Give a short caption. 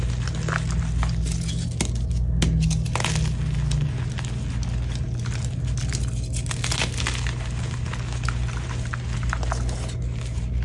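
Soft, crunchy dyed gym chalk blocks being squeezed and broken by hand in a bowl of chalk powder: a long run of soft crunching and crumbling.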